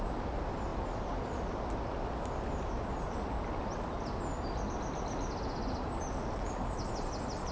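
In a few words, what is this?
stream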